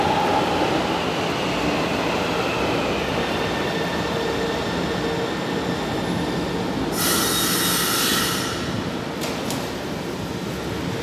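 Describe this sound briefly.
São Paulo Metro Line 1-Blue train pulling into the station: a steady rumble of wheels on rail, with wheel squeal in gliding rises and falls, easing off as the train slows to a stop.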